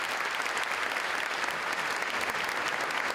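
Audience applauding steadily in a hall: many people clapping at the end of a speech.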